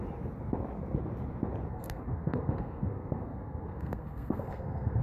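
Backyard firecrackers and fireworks going off in the distance: about a dozen sharp pops and bangs at irregular intervals, over a steady low background rumble.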